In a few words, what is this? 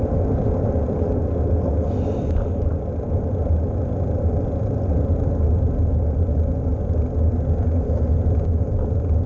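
wind noise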